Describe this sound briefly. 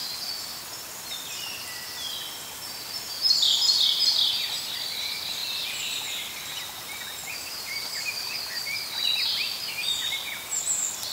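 Forest songbirds singing over a faint, even stream rush.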